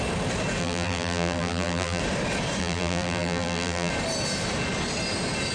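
Freight train cars (covered hoppers and tank cars) rolling past: a steady, loud rumble and rattle of steel wheels on the rails, with a brief high squeal about four seconds in.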